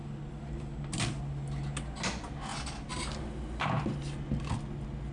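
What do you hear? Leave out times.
Irregular sharp clicks and knocks as a Samsung Galaxy S10+ and its heavy, ceramic-like back cover are handled and set down on a rubber repair mat, about half a dozen louder knocks among them, over a steady low hum.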